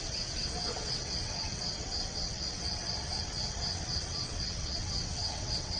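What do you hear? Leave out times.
Insects trilling in a fast, even pulse train, high-pitched and steady, with a few short breaks.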